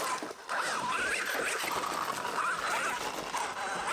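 Losi Super Rock Rey 1/6-scale RC truck running on an 8S battery: its brushless motor whines, the pitch rising and falling as the throttle is worked, over the noise of tyres on dirt.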